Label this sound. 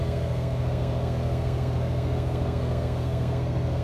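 boat engine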